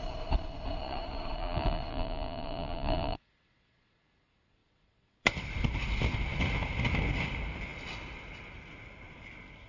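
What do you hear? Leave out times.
Explosive demolition of a concrete motorway bridge, heard in three separate takes. Each begins with a sudden sharp blast and goes on as a low rumble of collapsing concrete.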